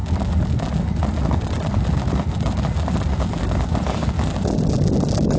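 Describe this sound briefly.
Wind buffeting the microphone of a bicycle-mounted camera as the bike rolls along, over a low rumble with small rattles from the road.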